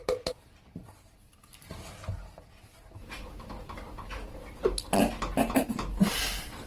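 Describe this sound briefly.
Wet brownie batter being beaten by hand in a bowl.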